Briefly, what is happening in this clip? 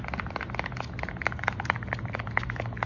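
Quick, irregular scratchy clicking of thick metallic gold acrylic paint being scraped and dabbed out of a small plastic cup, over a steady low room hum.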